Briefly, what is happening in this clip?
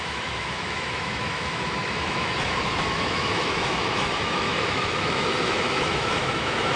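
JR Hokkaido 733 series 3000 subseries electric multiple unit pulling out and accelerating past.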